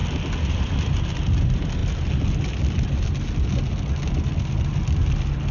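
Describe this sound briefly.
Road noise heard from inside a car on a wet freeway in heavy rain: a steady low rumble of tyres on the road with a hiss of rain and spray on the car.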